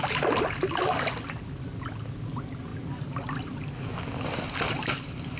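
A hooked carp splashing and sloshing at the surface close to the bank while being played, in irregular bursts from about half a second to a second in and again near the end.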